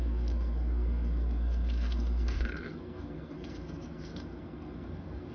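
Soft clicks and rustles of tarot cards being handled and laid out, over a low hum that cuts off suddenly about two and a half seconds in.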